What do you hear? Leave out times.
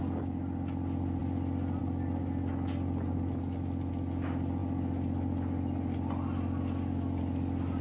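Crab boat's engine and deck machinery running as a steady low drone, with a few short knocks from the gear on the steel deck.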